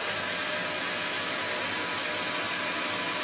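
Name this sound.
lathe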